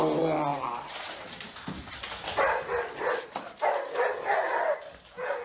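A dog barking: one loud call at the start, then a run of short barks that fades near the end.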